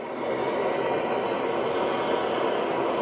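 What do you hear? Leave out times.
Two propane hand torches firing crosswise into a homemade bucket blast furnace.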